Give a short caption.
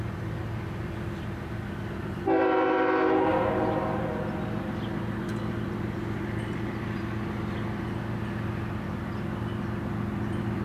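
Diesel freight locomotives approaching slowly, their engines making a steady low drone that grows a little louder as they near.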